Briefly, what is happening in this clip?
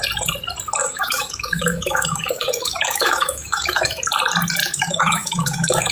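Small waterfall spillway pouring into a koi pond: a steady splashing of falling water on the pond surface.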